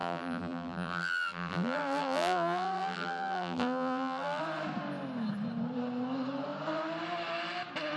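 Rally car engine revving hard as the car passes close, its pitch climbing and dropping again and again as it shifts through the gears. There is a sharp crack about three and a half seconds in.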